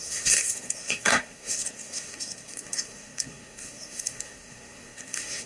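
Origami paper being folded and creased by hand: short, crisp rustles and crackles, the loudest about a second in.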